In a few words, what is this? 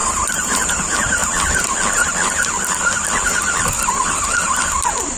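fishing reel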